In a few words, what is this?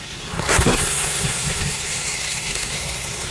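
fishing rod cast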